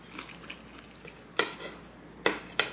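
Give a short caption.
Metal spoon scooping food from a wooden bowl, scraping and clicking against it.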